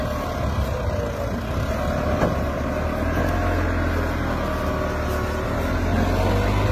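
Massey Ferguson 385 tractor's diesel engine labouring under a heavy load, its pitch sagging and rising unevenly as it drags a loaded trolley.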